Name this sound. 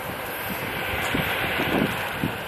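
wind noise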